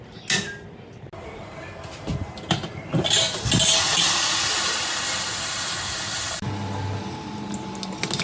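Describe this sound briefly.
Stainless-steel inner pot and lid clanking against a Tatung electric cooker.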